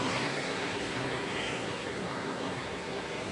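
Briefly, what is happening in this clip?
Road traffic: a steady wash of passing vehicles whose engines and tyres rise and fall.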